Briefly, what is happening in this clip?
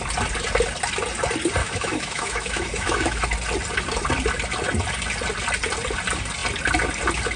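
Small stone wall fountain: a thin stream of water from a metal spout trickling and splashing steadily into a stone basin, faint and unbroken.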